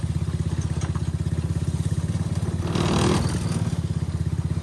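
X-Pro 125cc mini Jeep's small engine running steadily in first gear on a downhill trail run, with an even rapid pulsing. About three seconds in, a brief scraping rush of noise rises over the engine.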